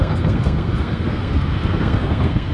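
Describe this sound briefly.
Wind noise buffeting the microphone on a moving motorcycle, over the low steady noise of the engine, tyres and surrounding traffic.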